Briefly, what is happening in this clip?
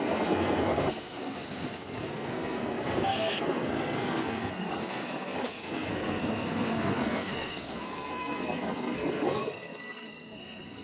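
Rail cars rolling past with their wheel flanges squealing against the rails: several high squeals rise, shift and fade over a steady rolling rumble.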